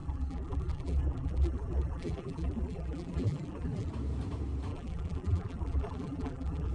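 Cabin sound of a moving Sri Lanka Railways S14 diesel multiple unit: a steady, loud low rumble from the running train, with scattered clicks and rattles from the wheels and the carriage.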